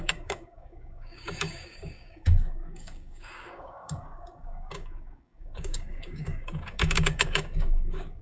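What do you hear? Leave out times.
Computer keyboard being typed on in short bursts of keystrokes, with pauses between the bursts.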